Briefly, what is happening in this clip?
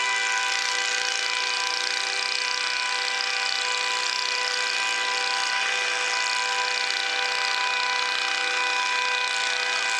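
Antique Farmall tractor's engine running flat out under load while pulling a weight-transfer sled: a loud, steady pitched note.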